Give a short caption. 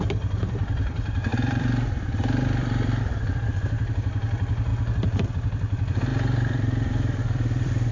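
ATV engine running as the quad is ridden through mud and water, its speed rising and falling with the throttle, with a few knocks from the rough trail.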